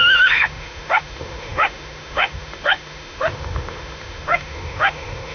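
Coyote calling: a short wavering whine, then a string of about eight short, rising yips or barks, spaced irregularly.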